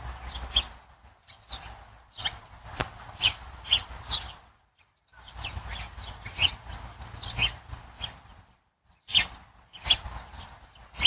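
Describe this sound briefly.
Backyard ambience picked up by a doorbell security camera's microphone: many short, high bird chirps over a low rumble.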